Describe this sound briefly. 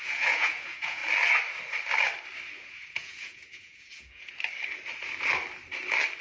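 Hands working through wet hair during a shampoo: rapid squishing, rubbing and scratching strokes in quick clusters.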